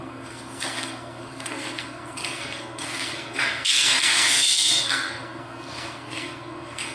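Flip-flop footsteps on a tiled floor, then a loud scraping clatter about three and a half seconds in as metal faucets and tools are picked up off the tiles. A steady low hum runs underneath.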